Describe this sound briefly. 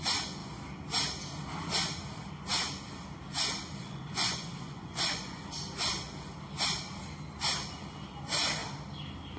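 A woman's forceful nasal exhalations in kapalbhati breathing.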